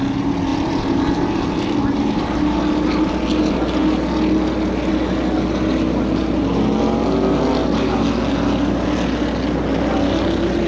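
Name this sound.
race car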